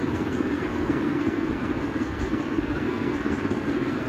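Spice masala of water, ginger-garlic paste, turmeric and chilli powder boiling hard in a kadai on the stove: a steady low rumble with bubbling.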